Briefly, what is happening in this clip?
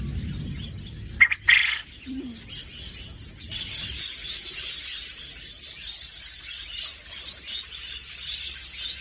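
A flock of budgerigars chattering and chirping.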